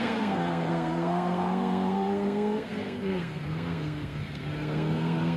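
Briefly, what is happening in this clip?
Rally car engines revving hard as the cars race past one after another on a loose gravel track, the pitch climbing and dropping repeatedly with gear changes and lifts. A steady hiss of tyres on loose surface runs under the engines.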